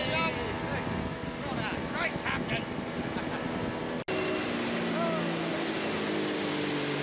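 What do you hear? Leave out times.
Outboard motor running on a moving small boat, heard with wind and water noise and a few voices. After a cut the engine note falls slowly and steadily.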